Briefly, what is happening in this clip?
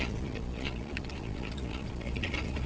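Close-up eating sounds inside a car: chewing, with scattered crinkles and crackles of a sandwich wrapper and a chip bag.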